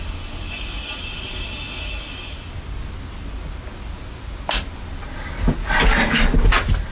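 Craft items being handled and set down on a tabletop: one sharp click about four seconds in, then a brief flurry of rustles and taps, over a faint low hum.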